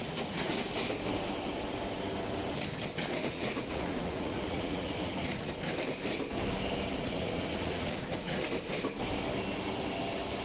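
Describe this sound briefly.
Automatic corrugated cardboard partition assembly machine running at full production: a continuous dense mechanical clatter.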